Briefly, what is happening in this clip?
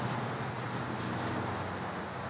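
Steady outdoor background noise with a low hum that comes and goes.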